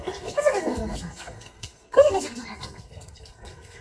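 Excited dog whining and yelping in drawn-out cries that rise and fall in pitch: one about half a second in and a louder one about two seconds in.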